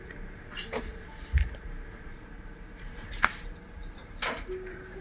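A few scattered light clicks and rattles of small plastic diamond-painting drills and tools being handled, most likely drills picked up with a multi-placer applicator pen from the tray.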